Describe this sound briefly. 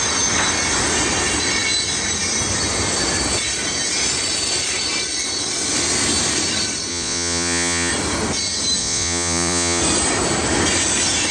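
Loaded railroad tank cars of a long freight train rolling past close by: steel wheels squeal against the rail on the curve over a steady rumble.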